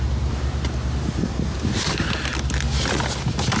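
Movement and handling noise as someone climbs into a car's driver seat: soft rustles and a few light knocks, busiest near the end, over a steady low hum.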